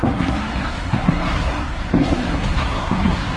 Central Area, Cluj-Napoca, Rumänien - Cluj, old catholic church
Inside the oldest church of the town. The sounds of steps, breathes and some coughing reverbing in the silent big hall.
international city scapes - topographic field recordings and social ambiences